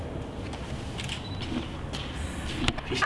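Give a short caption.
Car engine and exhaust rumbling steadily, echoing in a parking garage.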